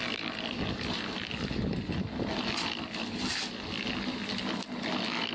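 Concrete mixer running steadily, its drum turning the cinder-block mix of slag, ash, sand and cement. A steel shovel scrapes and digs into a pile of slag a few times.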